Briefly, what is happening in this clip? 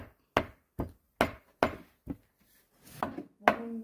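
Knife chopping raw chicken into mince on a wooden board.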